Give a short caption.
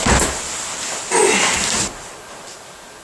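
A sudden thump as one man lunges at another in a scuffle.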